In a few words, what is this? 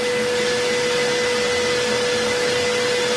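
vacuum cleaner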